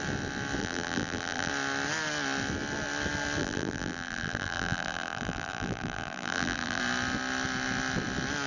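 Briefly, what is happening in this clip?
R/C model boat's small two-stroke engine running out of the water at a steady idle.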